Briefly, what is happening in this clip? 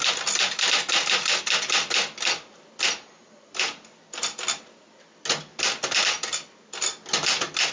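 Facit 1620 manual portable typewriter being typed on: a fast, uneven run of keystroke clacks as the typebars strike the platen.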